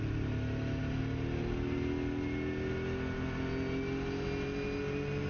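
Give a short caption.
BMW saloon race car's engine, heard from inside the stripped cabin, pulling hard under acceleration.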